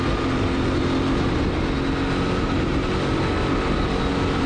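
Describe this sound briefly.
Racing kart engine running continuously during a race.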